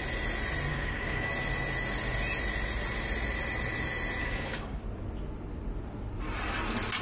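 Gas water heater running with a steady rush from its burner and water flow, which cuts out about four and a half seconds in. About two seconds later its electric spark igniter starts clicking rapidly and evenly to relight the burner.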